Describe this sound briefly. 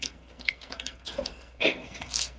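Faux greenery stems rustling and crackling against a dry grapevine wreath base as they are pushed in and pressed into place by hand, in short, scattered bursts.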